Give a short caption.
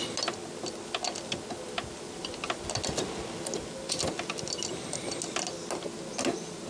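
A small screwdriver clicking and scraping against the pins of an STK hybrid amplifier module while a pin is pressed back into the circuit board: scattered sharp clicks.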